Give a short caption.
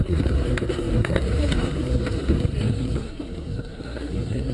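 Mountain bike riding fast down a rough dirt trail: a continuous rumble of tyres and suspension over the ground, with frequent rattles and knocks from the bike.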